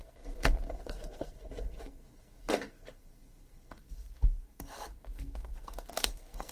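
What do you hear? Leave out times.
Trading-card pack wrappers being torn open and crinkled by hand, with scattered sharp taps of cards and boxes on the table.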